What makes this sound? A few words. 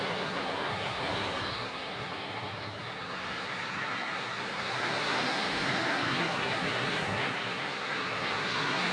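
ocean waves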